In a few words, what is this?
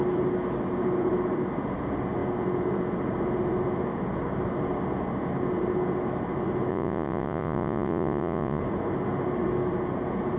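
machine tool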